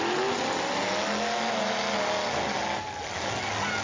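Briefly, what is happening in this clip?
Several demolition derby car engines running hard together.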